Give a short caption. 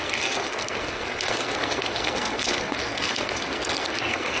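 Birds chirping.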